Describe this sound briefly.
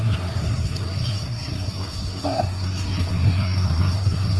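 Farmyard fowl, chickens and guinea fowl, calling now and then over a steady high-pitched drone.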